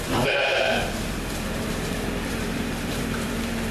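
A lamb bleating once, a short cry of about half a second near the start, over a steady low hum.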